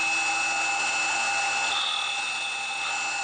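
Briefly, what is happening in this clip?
Metal lathe running with a low steady hum.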